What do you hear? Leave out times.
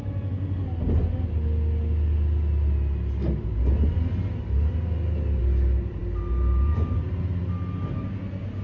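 Case 621G wheel loader's diesel engine running and revving as it works, with several sharp clanks from the bucket.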